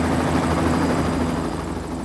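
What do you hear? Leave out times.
Helicopter running steadily with its rotor turning.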